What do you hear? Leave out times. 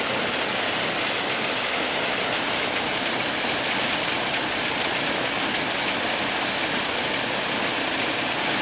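Ilyushin Il-14T's right-hand Shvetsov ASh-82T radial piston engine running steadily with its propeller turning, on the engine's first start. The sound is loud and even, with no change in speed.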